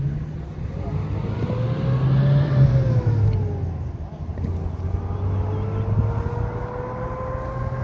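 A motor vehicle engine accelerating: its pitch climbs, drops about two and a half seconds in as it shifts gear, then climbs slowly again under a steady low hum.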